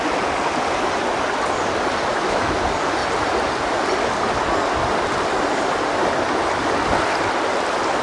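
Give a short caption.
Creek water flowing steadily: an even, unbroken rush of running water.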